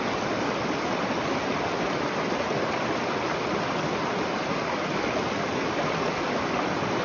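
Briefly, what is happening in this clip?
Mountain creek water running over rocks: a steady, even rush of flowing water.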